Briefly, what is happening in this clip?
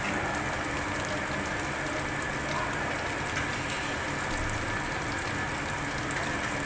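Flour-coated chicken pieces deep-frying in hot oil: a steady sizzle and crackle of bubbling oil.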